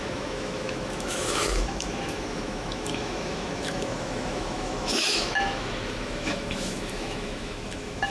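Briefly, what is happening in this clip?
Person eating beef pho: chewing and slurping long rice noodles and broth, with several short, louder slurps spread through.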